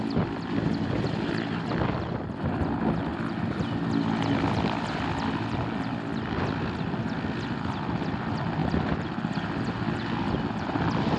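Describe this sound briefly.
Camouflaged military helicopter running, its rotor and engine making a loud, steady, fast chop.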